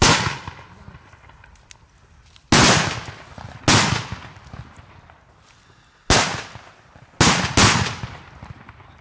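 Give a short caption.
Thrown firecrackers going off on open ground: seven sharp bangs at uneven intervals, each trailing off in an echo, with two in quick succession shortly before the last.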